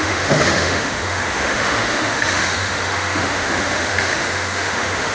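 Air rowing machine's fan flywheel whooshing steadily under hard rowing, with a short knock at each stroke about every two seconds.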